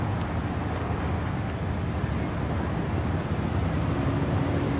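Steady low rumble of car engines and road traffic. A steadier engine hum joins in near the end.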